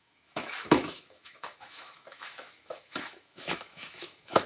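A paper gift bag and a boxed toy being handled: a string of short rustles and knocks, the loudest about a second in.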